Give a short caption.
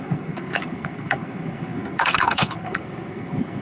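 Typing on a computer keyboard.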